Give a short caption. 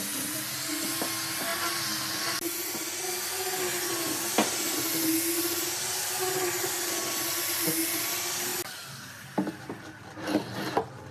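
Handheld angle grinder with a sanding disc running against a wooden lattice panel: a steady motor hum over a rasping hiss of abrasive on wood.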